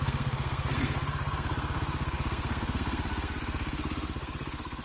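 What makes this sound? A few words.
dirt bike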